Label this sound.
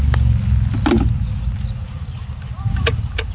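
vehicle engine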